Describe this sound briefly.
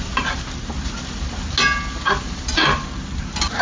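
A spatula stirring an egg scramble in a cast iron skillet: several short scrapes and knocks against the pan over a light sizzle of frying.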